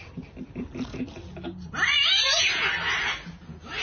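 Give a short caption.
Cats meowing and yowling.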